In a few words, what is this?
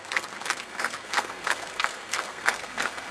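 applause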